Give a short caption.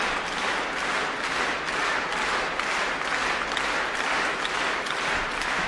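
A large concert-hall audience applauding steadily, a dense, even clapping that holds at one level throughout.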